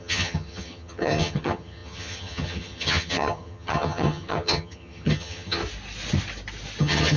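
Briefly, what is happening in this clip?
Scattered clicks, knocks and rubbing of hands and metal parts on an Armstrong Siddeley stationary diesel engine as it is worked on by hand; the engine is not running.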